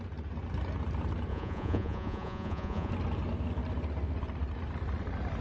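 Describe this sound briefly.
Car engine idling with a deep, steady rumble.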